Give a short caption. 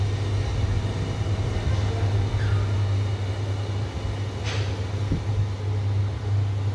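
Steady low mechanical hum of running workshop machinery.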